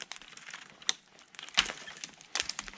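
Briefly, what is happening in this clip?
Boots crunching through deep snow and dry dead twigs and branches crackling and snapping as they are broken off by hand, in irregular sharp cracks.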